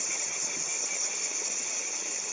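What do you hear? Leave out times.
A chorus of cicadas in the surrounding trees: a loud, steady, high-pitched pulsing buzz.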